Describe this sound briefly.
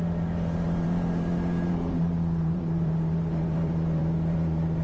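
Ford Escort 1600 engine on Dellorto carburettors running at steady motorway cruise, heard from inside the stripped cabin. The engine note holds nearly constant, with slight shifts in pitch.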